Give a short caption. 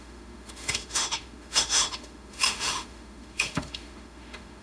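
Irregular light clicks, clatters and scrapes of cut bell pepper pieces being moved about by hand on a glass baking dish.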